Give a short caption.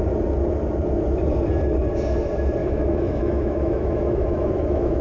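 Wind rushing over the microphone of a handlebar-mounted camera, with the hum of road bike tyres on asphalt, on a downhill descent. The rumble is steady.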